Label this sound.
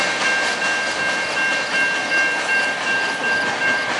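crossing bell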